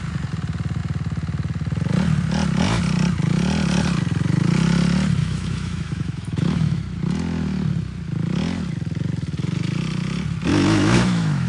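Kawasaki KLX110 pit bike's small single-cylinder engine revving up and down in repeated swells, then fading away near the end as the bike moves off.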